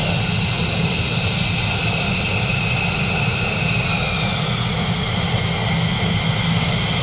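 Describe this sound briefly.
F-15E Strike Eagle twin jet engines running at taxi power.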